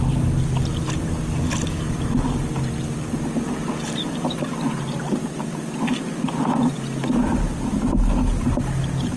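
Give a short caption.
Kayak paddling: water splashing and dripping from the paddle strokes over a steady low hum of water and air, with a few sharper knocks.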